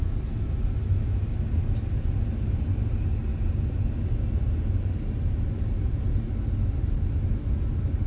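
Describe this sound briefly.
SANY excavator's diesel engine running steadily at idle, heard from inside the cab. A faint high whine comes and goes a few times over it.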